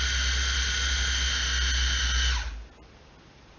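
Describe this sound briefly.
Countertop blender motor running steadily as it blends cream cheese and imitation crab meat.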